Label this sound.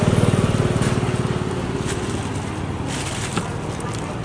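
motorbike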